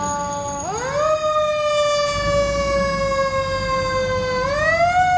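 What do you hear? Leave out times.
Fire engine siren on a code 3 run.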